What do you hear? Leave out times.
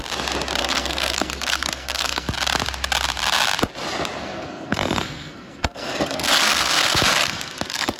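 Aerial fireworks firing one after another: many sharp bangs from shells launching and bursting, with continuous crackling between them that swells louder several times.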